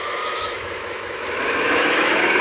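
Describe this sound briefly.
1/14-scale radio-controlled CAT excavator working its boom, arm and bucket: a whining motor sound that rises and falls in pitch.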